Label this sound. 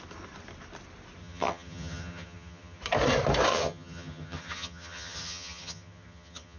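paper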